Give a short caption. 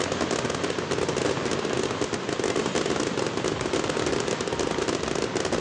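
Fireworks display: a dense, unbroken run of rapid crackles and bangs from fountains, comets and shells fired over the water.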